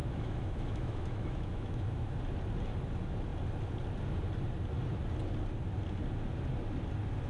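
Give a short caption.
Western Star tipper truck cruising steadily at highway speed, fully loaded, heard from inside the cab: an even, low engine and road drone that holds the same pace throughout.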